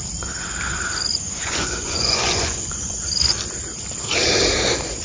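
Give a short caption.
Steady high-pitched insect drone.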